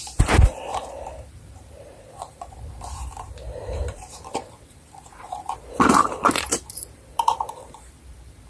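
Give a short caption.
Handling noise of hard plastic fire-alarm parts (beacon and sounder base).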